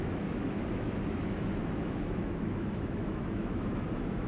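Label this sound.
subway train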